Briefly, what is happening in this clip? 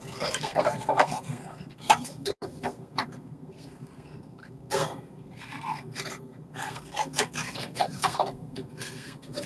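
Scissors cutting through cardstock: an irregular run of snips and scrapes, with the paper rustling as it is turned.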